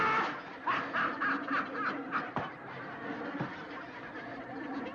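A man laughing hard in short repeated bursts, loudest in the first couple of seconds and then trailing off.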